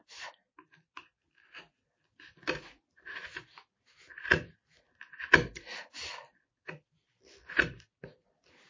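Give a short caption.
A #3, 6 mm carving gouge pushed by hand through mahogany, paring off a corner to round it: a series of short, irregular crisp slicing cuts with brief pauses between.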